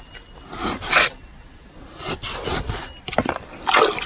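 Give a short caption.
Raw pangasius catfish being cut with a kitchen knife on a banana leaf and the wet pieces handled onto a leaf-lined plastic plate. Irregular wet slaps, scrapes and leaf rustles, with a few sharp knocks.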